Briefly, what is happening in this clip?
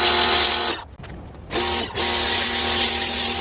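Craftsman 1700 PSI electric pressure washer running, a steady motor-and-pump whine with the hiss of the spray. It stops and restarts several times.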